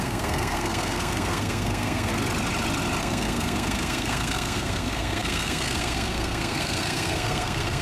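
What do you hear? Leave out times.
A BR Class 37 diesel locomotive's English Electric V12 engine running steadily as the locomotive passes slowly at close range.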